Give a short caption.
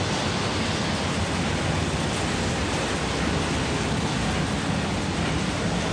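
Almond cracking, sieving and shell-separating machinery running: a loud, steady, dense noise with no distinct rhythm or pitch.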